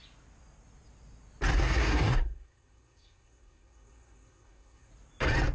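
Radio-controlled model tank driving in two short bursts of drive noise: one about one and a half seconds in lasting just under a second, and a brief one near the end.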